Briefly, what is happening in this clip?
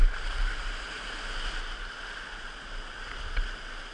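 Whitewater rapids rushing and splashing right around a kayak, with a low buffeting rumble that swells and fades as the boat runs through the waves. A few sharp knocks and splashes stand out along the way.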